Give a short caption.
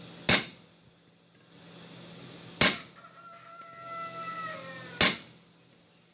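Hammer blows on a glowing steel bar laid across a hot cut hardie in the anvil.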